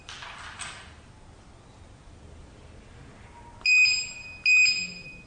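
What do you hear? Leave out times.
Retekess T-AC03 access-control keypad's built-in buzzer beeping while the keypad is being programmed.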